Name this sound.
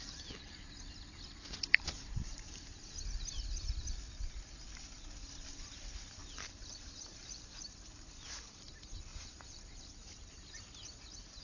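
field ambience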